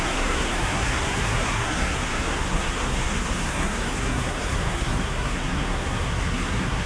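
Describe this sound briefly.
Steady rain hissing on the street, slowly getting a little quieter.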